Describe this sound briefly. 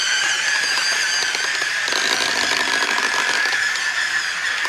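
Small electric gear motors of a homemade cardboard RC tank running, with a whine that wavers in pitch.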